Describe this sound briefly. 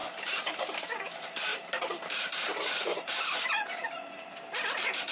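Electric hoist running as it lifts a sawmill head, with a steady motor hum under irregular metallic rattling and scraping.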